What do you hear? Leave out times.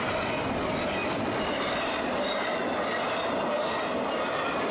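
Freight train rolling past at close range: a loud, steady run of wheel clatter over the rails, with a thin, steady wheel squeal above it.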